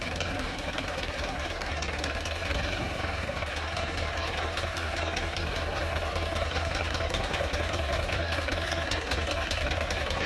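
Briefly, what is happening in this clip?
Massey Ferguson tractor's diesel engine running steadily under load, belt-driving two tubewell pumps, with water gushing from the outlet pipes into a concrete tank.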